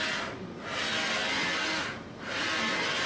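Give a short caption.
Wide-format textile inkjet printer printing on fabric.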